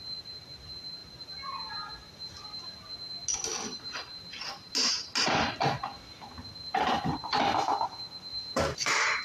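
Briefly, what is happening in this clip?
Handling noises from small workshop tools being picked up and set down.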